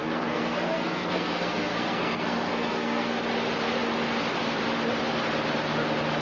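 Single-engine propeller plane towing a banner, its engine droning steadily overhead; the engine note drops a little about five and a half seconds in as it passes. A steady hiss of surf and wind lies underneath.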